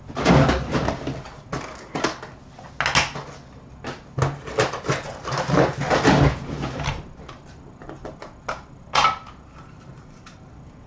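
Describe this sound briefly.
Trading card boxes and packs being handled by hand: a string of irregular clicks and taps of cardboard and plastic, with a few longer rustles of packaging.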